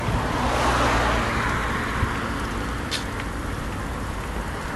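Wind and traffic noise while riding a bicycle beside a road, with a rush that swells and fades about a second in and one sharp click about three seconds in.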